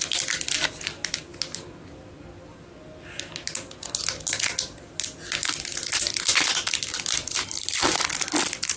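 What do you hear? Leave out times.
Plastic and foil snack wrappers crinkling and rustling in irregular bursts as packets are handled.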